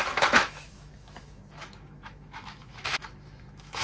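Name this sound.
packaging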